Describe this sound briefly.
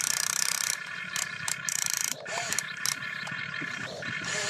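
Geared electric motors of a toy RC excavator whirring and grinding in repeated bursts as the boom and bucket move.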